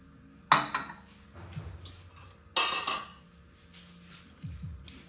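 Kitchenware clattering: two sharp clinks of dishes or utensils, about half a second in and again about two seconds later, each ringing briefly, then a softer low knock near the end as a wooden spatula goes into the pan.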